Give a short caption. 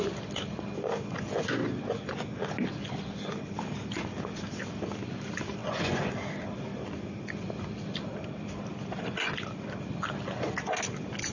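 Close-up eating sounds of a person chewing chicken eaten by hand: irregular mouth smacks and chewing clicks, with occasional taps of fingers on the plate.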